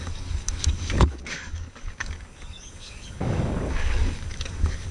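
Mountain bike riding over rough concrete: tyres rolling and heavy wind rumble on the action camera's microphone, with sharp knocks from the bike right at the start, about a second in and near the end.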